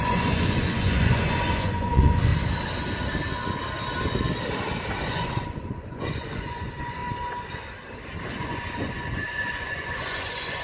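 Freight cars rolling slowly away around a curve, their wheels squealing against the rail in a thin steady high tone over a low rumble, with one sharp knock about two and a half seconds in. The sound slowly fades as the cars move off.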